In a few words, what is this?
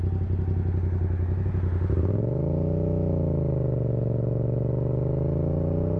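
motorcycle exhaust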